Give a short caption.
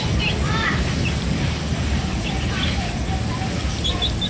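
Small birds chirping and calling.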